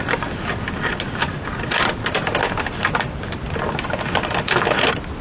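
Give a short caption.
Plastic film being peeled slowly off the back of Xyron adhesive, making a crackle of small ticks and clicks.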